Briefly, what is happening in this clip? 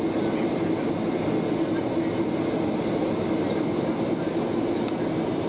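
Airplane engine drone heard from inside the cabin, loud and steady, with a constant hum running under it.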